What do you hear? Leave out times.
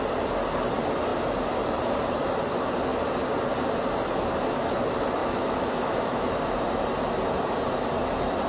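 Steady rushing noise of an aircraft in flight, the airflow and engine noise of the camera aircraft flying alongside, even in level with no changes.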